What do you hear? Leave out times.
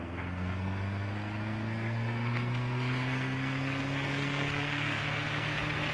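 Honda CBF600S's inline-four engine heard from the bike while riding.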